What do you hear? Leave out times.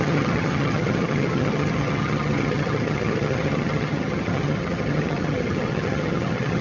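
A ZSK twelve-needle commercial embroidery machine gives a few sharp clicks.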